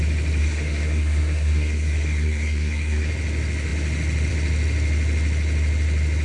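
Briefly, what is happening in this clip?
Diesel train idling at a standstill: a steady low engine hum with a thin, high, steady whine above it.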